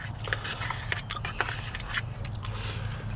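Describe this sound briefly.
A plastic spoon clicking and scraping against a plastic food container during eating, in many short, irregular clicks, over a steady low hum.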